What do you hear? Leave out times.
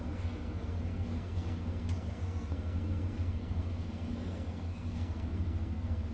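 A 1980 ValmetSchlieren traction elevator running, a steady low hum inside the car.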